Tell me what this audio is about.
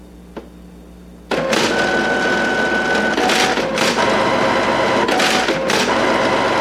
Sound effects > Objects / House appliances
Recording of a Canon Pixma TS3720 all-in-one printer. To get this recording, the microphones were placed inside the edge of the printer. Then we set the printer off. Do not attempt this yourself without an expert assisting you, as I had a printers expert with me when setting this up.